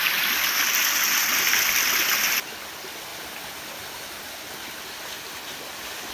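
Water of a small rocky forest stream cascading over boulders: a loud, close rush that cuts off suddenly about two and a half seconds in to a quieter, steady flow. A single sharp knock near the end.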